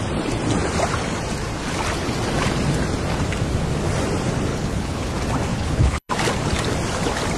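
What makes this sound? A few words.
sea waves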